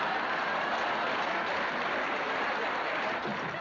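Audience applauding after a punchline, a dense steady clapping that dies away just before the end.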